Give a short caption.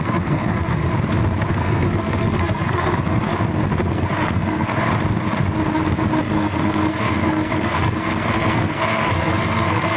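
Unlimited hydroplane's turbine engine running flat out, heard from on board.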